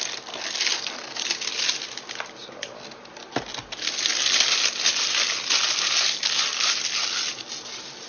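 Clear plastic packaging crinkling and rustling as it is pulled out of a cardboard box, loudest at the start and again in the middle. A single sharp knock a little over a third of the way in as the box is set down on the desk.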